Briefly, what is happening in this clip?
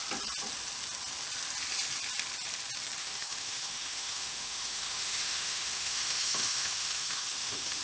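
Minced-meat burger kebab patties sizzling steadily in a hot, lightly oiled ridged grill pan.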